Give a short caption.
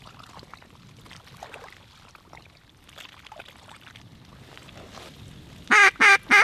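Mallard quacking.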